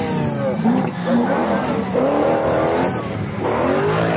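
Off-road 4x4 buggy engine revving hard as it churns through deep mud, its pitch swinging down and up. Near the end a steadier, lower engine note takes over.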